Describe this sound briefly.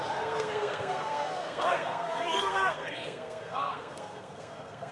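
Men's voices calling out excitedly in short, rising and falling shouts over crowd noise after a knockdown in a boxing match.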